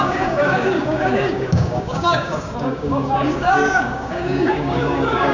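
Several voices talking over one another. There is a single sharp thump about two seconds in and a laugh near the end.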